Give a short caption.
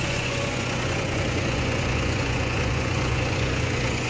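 New Holland 480 tractor's diesel engine running steadily with an even low throb while driving a thresher.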